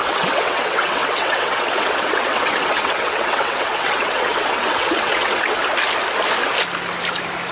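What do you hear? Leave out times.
Shallow stream running over stones.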